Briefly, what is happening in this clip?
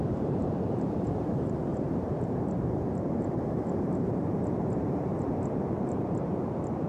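Steady low rush of sea surf and wind, with faint irregular high ticks above it.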